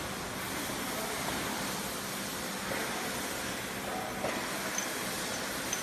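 Automatic round-bottle labeling line running: steady mechanical noise from the conveyor, turntable and labeling heads carrying small bottles, with a few light clicks about four and a half seconds in.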